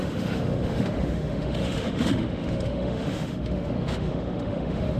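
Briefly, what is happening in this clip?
Steady low rumble with a constant hum, overlaid by scattered light clicks and knocks from handling a battery box and the wiring of a portable LED work light.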